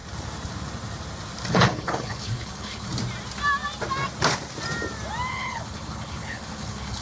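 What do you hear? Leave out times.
Backhoe engine running steadily while its bucket repeatedly smashes into a wrecked car body, giving about a dozen loud, separate metal crashes and crunches spread through.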